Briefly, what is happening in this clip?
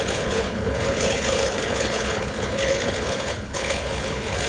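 Stepper motors turning lead screws, a steady whine with several pitched tones.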